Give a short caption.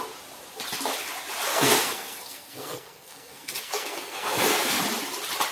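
Water splashing and sloshing in three bursts as a person moves in the cold water of a spring-fed bathing pool.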